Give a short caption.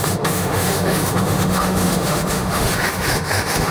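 Bristle brush scrubbing the soapy plastic radiator shroud of a dirt bike.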